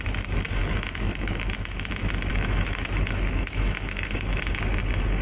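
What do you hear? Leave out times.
Stick (arc) welding.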